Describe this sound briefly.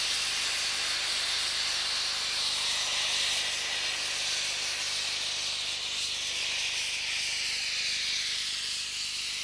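Steam locomotive venting steam.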